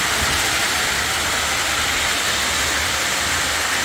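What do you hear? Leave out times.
Lionel model trains, including a trolley car, running around the layout.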